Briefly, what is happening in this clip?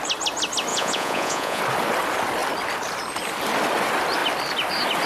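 Ocean waves washing ashore.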